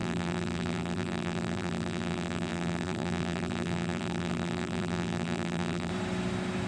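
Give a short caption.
Miele Novo Duo front-loading washing machine in its final spin, the drum and motor running at a steady speed with an even hum and whine.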